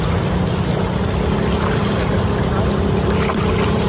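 Steady rush of river water and wind, with a faint steady hum under it and a single sharp click about three and a half seconds in.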